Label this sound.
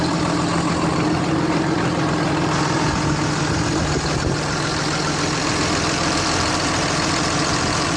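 tractor engine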